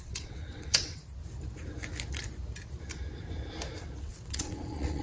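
Light metallic clicks and scrapes of a fork seal retaining clip being worked into its groove at the top of a fork slider, with one sharper click about a second in.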